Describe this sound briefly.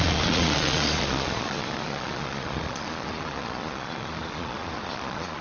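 A vehicle passing by.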